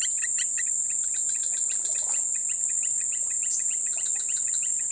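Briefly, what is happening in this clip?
Chorus of insects.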